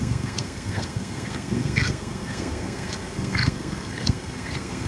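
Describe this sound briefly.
Siamese cat purring faintly.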